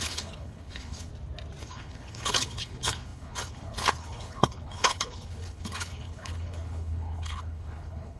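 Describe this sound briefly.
Steel hoe blade chopping into soil and weeds: sharp strikes in bursts.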